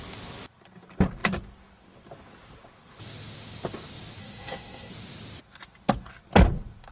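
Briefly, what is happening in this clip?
Car door sounds.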